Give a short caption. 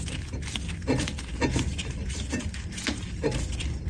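Screw-type brake caliper piston compressor tool being turned by hand, pushing the rear caliper piston back in. It makes faint, irregular metal clicks and scrapes.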